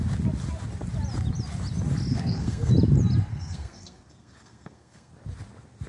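Low rumbling handling noise and footsteps from a phone carried at a brisk walk across a lawn, with small birds chirping high above it; the rumble drops away about four seconds in.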